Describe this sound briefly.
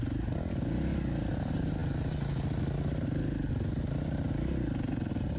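KTM four-stroke dirt bike engine running under load as it is ridden over a rough, muddy track, its note rising and falling with the throttle, heard loud and close from the bike itself.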